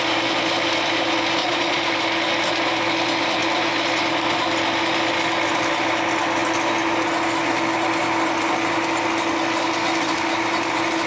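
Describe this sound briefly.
Hinged rotary ice cutter on an MTZ-82.1 tractor milling ice off a road surface: a steady mechanical clatter and grind, over the tractor's diesel engine running with a steady hum.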